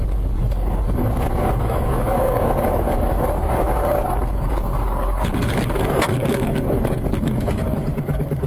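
Car road and engine rumble heard from inside the cabin, which drops away about halfway through as the car leaves the road. Then come sharp knocks and bangs, the loudest near the end, as the car tumbles over in a rollover crash.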